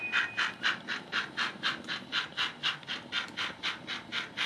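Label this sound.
model locomotive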